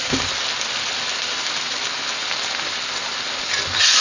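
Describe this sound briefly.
Eggplant wedges frying and sizzling in oil and spice paste in a stainless steel wok, with the scrapes and clacks of stirring.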